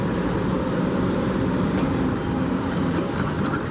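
City street traffic with a large vehicle's engine running loud and close, and a brief hiss about three seconds in.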